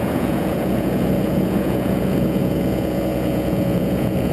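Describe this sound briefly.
Ultralight aircraft's engine and propeller running with a steady drone.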